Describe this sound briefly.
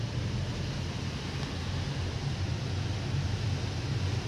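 Steady low engine drone under a constant rushing noise on board a moving passenger ferry.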